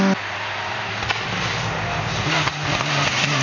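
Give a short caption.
Rally cars passing at speed one after another, engines revving hard, the pitch climbing and dropping sharply with each gear change and lift off the throttle. The sound changes abruptly several times as one car gives way to the next.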